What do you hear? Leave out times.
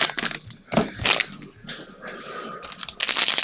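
Foil wrapper of a 2023 UFC Optic trading-card pack being torn open and crumpled.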